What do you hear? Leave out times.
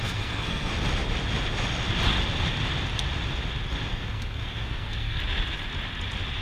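Car driving along a gravel dirt road: steady tyre and engine rumble with wind on the microphone.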